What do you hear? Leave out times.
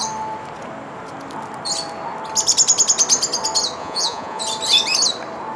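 Lovebirds chirping shrilly: scattered sharp single chirps.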